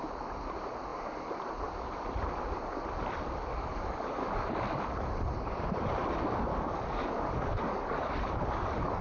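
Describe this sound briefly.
Shallow river rushing steadily over stones, with wind on the microphone.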